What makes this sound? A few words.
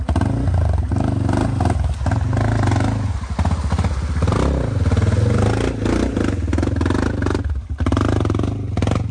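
motorcycle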